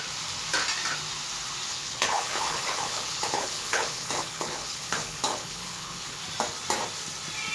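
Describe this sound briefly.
Lightly boiled vegetables (beans, peas, potato and carrot) sizzling as they fry in oil and ghee in a metal kadai, with the knocks and scrapes of a spoon stirring them.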